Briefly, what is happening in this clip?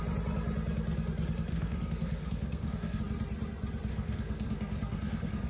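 Harley-Davidson Shovelhead V-twin engine of a 1973 FLH idling steadily with an even pulsing exhaust beat.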